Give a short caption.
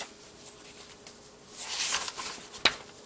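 Paper pages of a notebook being flipped and handled.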